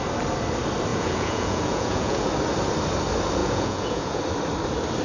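Steady rumbling of a high gas flame under a kadhai of boiling sugar syrup.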